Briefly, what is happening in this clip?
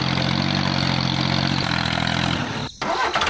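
Tractor engine running in several abruptly cut stretches.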